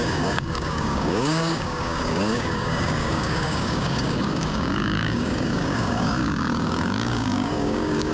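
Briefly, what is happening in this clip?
Several motocross bikes' engines revving up and down together as they race, their pitches overlapping, rising and falling without a break.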